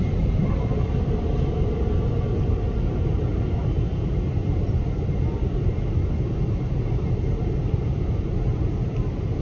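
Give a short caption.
Jet airliner cabin noise: the steady rumble of engines and airflow heard from a passenger seat.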